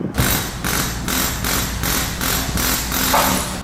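Masking tape being pulled off the roll in one long rasping rip that pulses about three to four times a second, starting just after the beginning and cutting off sharply near the end.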